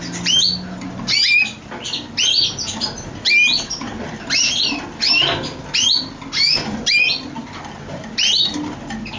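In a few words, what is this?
canary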